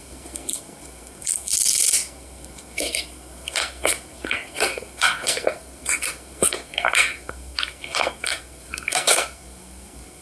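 A block of butter being unwrapped from its carton and paper wrapper: a run of short, crisp paper crinkles and crackles, with a longer rustle about one and a half seconds in.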